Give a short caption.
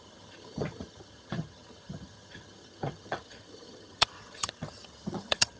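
A kitten and its mother cat play-fighting on a carpet: scattered soft thumps of paws and bodies landing.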